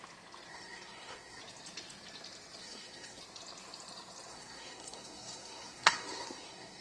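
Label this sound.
simmering curry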